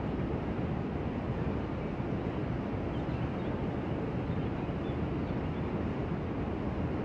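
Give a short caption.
Container freight wagons rolling across a bridge: a steady, even wash of rolling noise with no distinct beats or tones.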